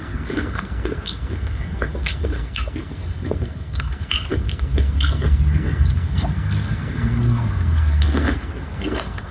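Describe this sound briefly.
Close-miked chewing and crunching of Doritos tortilla-chip nachos loaded with toppings, with sharp crunches throughout.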